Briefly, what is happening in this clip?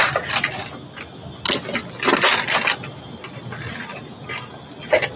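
Irregular clicks, knocks and light clatter of small hard objects being handled on a table.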